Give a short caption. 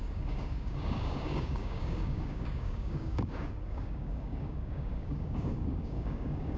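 Taiwan Railways local electric train running along the line: a steady low rumble with a few sharp clicks now and then.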